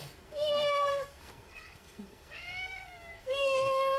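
A domestic cat meowing three times: a level meow about half a second in, a shorter arching one near three seconds, and a longer one rising slightly in pitch near the end.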